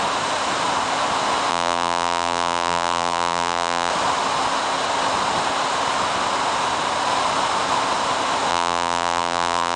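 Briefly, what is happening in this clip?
Steady rushing noise with a few faint steady tones held under it, unchanging throughout, on the audio channel of an FPV plane's video downlink as recorded by the ground DVR during level cruise.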